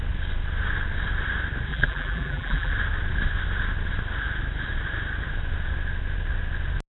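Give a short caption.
Wind buffeting an action camera's microphone over choppy open water.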